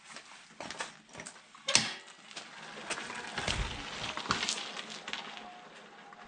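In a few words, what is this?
dirt bike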